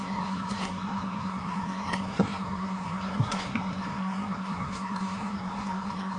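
A steady low hum throughout, with a few soft, sharp taps from kittens playing on the floor near the start and around two and a half and three and a half seconds in.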